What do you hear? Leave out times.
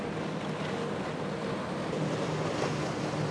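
Powerboat engines running at speed over the hiss of wake spray and water. First an outboard-powered fire-rescue boat is heard.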